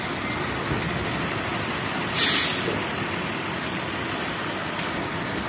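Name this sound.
truck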